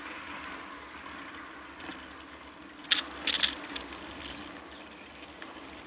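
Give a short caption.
Bicycle being ridden on a tarmac road: steady tyre hum and wind on the microphone.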